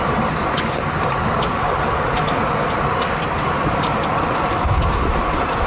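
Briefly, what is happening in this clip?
Steady outdoor meadow ambience with faint insect buzzing and scattered light ticks; no elk call is heard.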